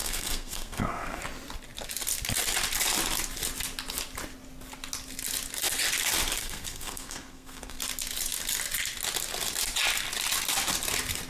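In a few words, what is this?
card pack wrapper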